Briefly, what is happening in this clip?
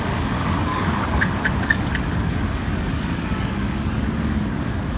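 Road traffic, with cars and a truck driving past steadily.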